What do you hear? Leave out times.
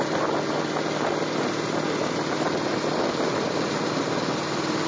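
Rebuilt Chrysler 318 poly V8 inboard of a 1960s Everingham racing runabout running steadily with the boat under way at speed, along with the rush of water off the hull.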